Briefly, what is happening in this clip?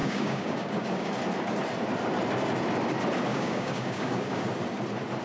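Nemesis inverted roller coaster train running at speed along its steel track, heard from on board as a loud, steady rumbling rush.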